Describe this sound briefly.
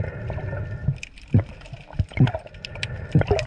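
Seawater sloshing and gurgling, with irregular sharp knocks and clicks throughout.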